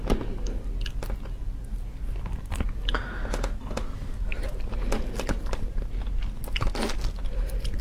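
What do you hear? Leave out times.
Close-miked shrimp shell crackling and clicking as it is peeled by hand, mixed with wet chewing and mouth sounds.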